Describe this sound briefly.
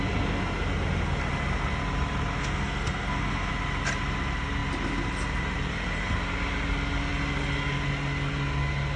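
Flatbed tow truck's engine running steadily, a low hum with a faint steady whine above it, with a few light clicks.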